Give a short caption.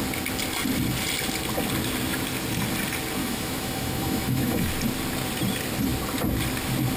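Small waves slapping against the hull of a drifting fishing boat in low, irregular thumps, over a faint steady hum.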